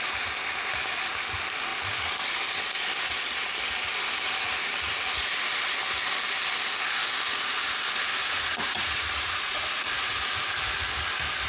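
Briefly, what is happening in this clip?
Lean pork pieces sizzling in hot oil in a nonstick frying pan, a steady frying hiss as the meat sears. A few light clicks come from the wooden chopsticks knocking the pan as the pieces are moved.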